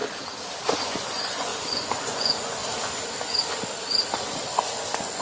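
Insects trilling in a faint, high-pitched drone that swells and fades, with four short high chirps in two pairs. Faint footsteps tick along underneath.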